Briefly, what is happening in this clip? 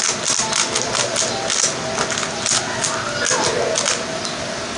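MF3RS stickerless 3x3 speedcube being turned fast during a solve.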